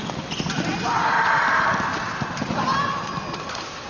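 Sabre fencing exchange: blades clicking and clashing and feet stamping on the piste in quick sharp knocks, with a loud cry from a fencer about a second in.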